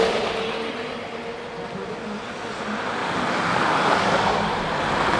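Road vehicles passing close by: a rushing noise that fades about one and a half seconds in, then swells again toward the end.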